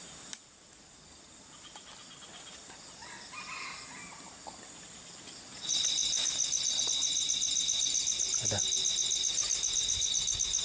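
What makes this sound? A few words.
insects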